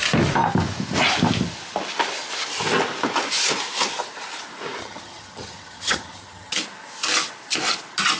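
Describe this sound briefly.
Gloved hand rubbing and brushing across OSB floor boards, a rough scraping hiss in long strokes.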